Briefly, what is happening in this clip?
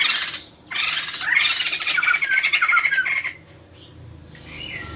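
A male and female Sumatran laughingthrush calling loudly together in chattering, squawking bouts.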